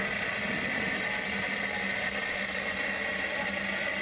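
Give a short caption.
Manning Wardle-type 2-6-2T narrow-gauge steam locomotive hissing steam steadily as it moves slowly.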